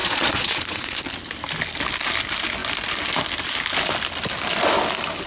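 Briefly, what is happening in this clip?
Plastic packaging crinkling as it is handled: a thin plastic bag being rummaged and plastic-wrapped biscuit packs pulled out.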